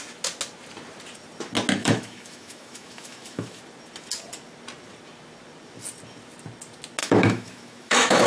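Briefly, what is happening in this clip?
Strips of tape being pulled, torn and pressed down by hand: a string of short, irregular ripping and rustling noises.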